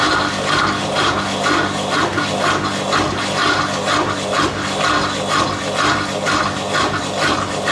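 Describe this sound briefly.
2001 Simpson Esprit 550 washer in its spin.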